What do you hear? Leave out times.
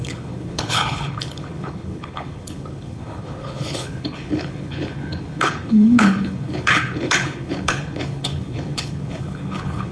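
Metal spoon clinking and scraping against a plate while stirring and scooping chatpatey, a crunchy spicy snack mix, with chewing in between.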